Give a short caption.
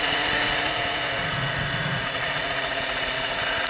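Tuned two-stroke engine of an MBK 51 moped with a Doppler ER1 kit, under way.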